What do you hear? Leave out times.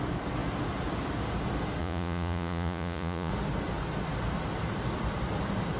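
Steady rushing noise of the Iguazu Falls' cascades, heard at close range amid the spray.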